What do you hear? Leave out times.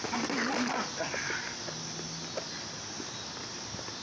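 Boxing gloves slapping as punches land in sparring: a dozen or so short sharp hits at irregular intervals, some in quick pairs. Underneath, a steady chorus of crickets.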